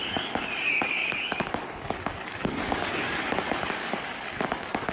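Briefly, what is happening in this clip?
Firework display at full pace: multi-shot cakes and shells firing rapid sharp reports over a continuous crackle.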